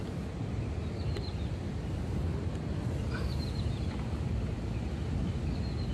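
Outdoor ambience: a steady low rumble with a few short, high bird chirps scattered through it.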